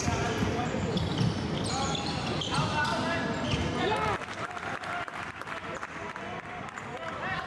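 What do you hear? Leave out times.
Live gym sound of a high school basketball game: a basketball dribbling on the hardwood court under echoing voices of players and spectators in the hall.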